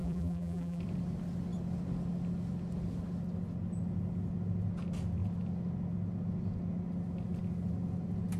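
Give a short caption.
JR Hokkaido KiHa 40 series diesel railcar idling at a standstill: a steady low engine hum with a few faint ticks.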